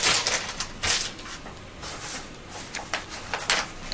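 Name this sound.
plastic bag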